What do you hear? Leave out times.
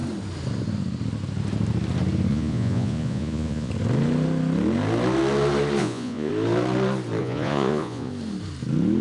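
Off-road side-by-side engines, a Polaris RZR among them, revving in repeated rising and falling surges as they climb steep, rocky ground, with occasional sharp knocks.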